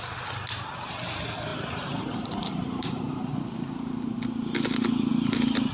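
A motor vehicle's engine running with a steady hum that grows louder over several seconds, with a few sharp clicks on top.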